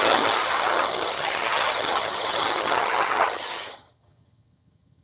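Wind and sea surf: a steady rushing noise that fades out about four seconds in, leaving only a faint low hum.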